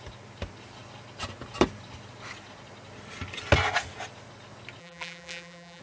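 Handling noise from the open sheet-metal case of a mini PC being gripped and shifted: a few light knocks with faint scraping between them, the loudest knock a little past halfway.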